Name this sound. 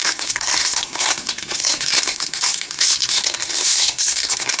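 card pack wrapper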